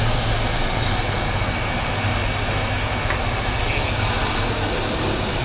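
Hot air rework gun blowing steadily while heating solder on a circuit board: an even airy rush with a low hum underneath.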